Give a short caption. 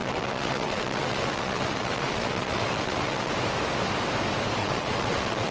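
Steady, even hiss of room tone with a faint low hum underneath.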